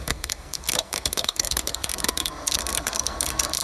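Razor blade scraping a vignette sticker off the glass of a car windscreen: a rapid, irregular run of short scratches and clicks as the sticker is lifted away.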